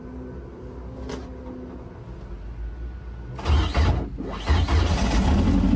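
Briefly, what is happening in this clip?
Rear-mounted four-cylinder engine of a 1970 Alpine A110 1600S rally car.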